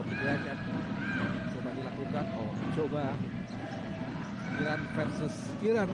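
Live futsal play in an indoor sports hall: players calling out and shouting over the thud of the ball and shoes on the court floor.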